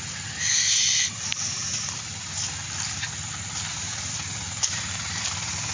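Isuzu lorry's diesel engine running with a steady low rumble as the loaded truck drives slowly along a rough dirt track, with a brief hiss about a second in.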